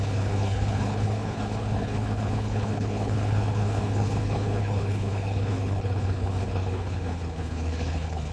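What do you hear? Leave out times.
Diesel engine of a Caterpillar D6R crawler bulldozer running steadily while it works.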